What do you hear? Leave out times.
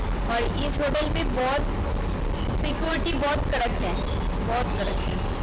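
A person's voice speaking a few words in short snatches over a loud, steady low rumble.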